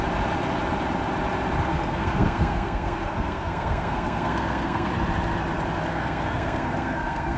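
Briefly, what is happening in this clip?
Diesel engine of a 1975 Peterbilt 359 tractor running steadily as the truck moves slowly and turns.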